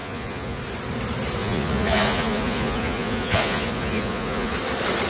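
A mass of freshly shaken package honeybees buzzing steadily, with two sharp knocks, about two and three and a half seconds in, as the wooden package cage is rapped to knock out the last bees.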